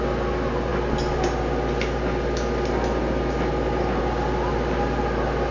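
Room tone: a steady low hum with a few faint, short clicks about a half to two and a half seconds in.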